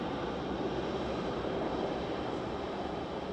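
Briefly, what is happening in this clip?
Milan M4 line's driverless metro train running in an underground station: a steady rumble and whir.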